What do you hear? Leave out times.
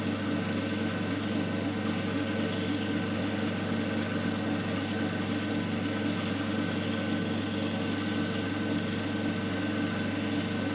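Single-phase capacitor-run induction motor running steadily at about 1,440 rpm under light load, driving a coupled loading machine. It gives a steady electrical hum with a strong low tone and fainter higher tones above it, with no change in speed or pitch.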